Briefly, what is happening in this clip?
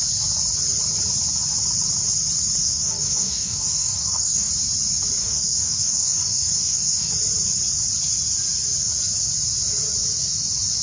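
Insects droning steadily at a high pitch in forest, over a low steady rumble.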